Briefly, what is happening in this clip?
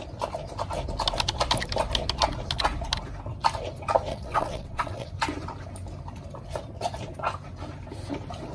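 Pet pig eating chopped vegetables from a plastic bowl: continual chewing, heard as a run of quick, irregular clicks.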